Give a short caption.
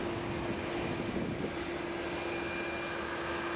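Airbus A380's jet engines running: a loud, steady jet roar with a constant low hum and a thin high whine.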